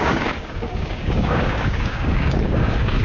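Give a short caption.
Wind buffeting the microphone of a mountain biker's camera during a ride: a heavy, steady rumble with surges of hiss and a few small ticks and rattles over it.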